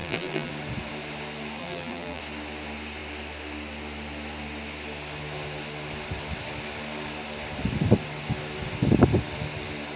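Steady low background hum with a faint hiss. Near the end comes a short cluster of louder low rumbles and knocks.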